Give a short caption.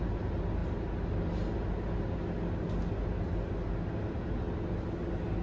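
Scania K230UB single-deck city bus under way: a steady diesel engine drone with road noise, heard from on board, and a few faint rattles.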